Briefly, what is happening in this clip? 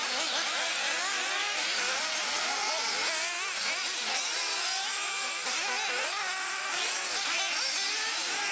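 Several 1:8-scale nitro RC buggy engines running at once, a high-pitched whine whose pitch keeps rising and falling as the cars speed up and slow down around the track.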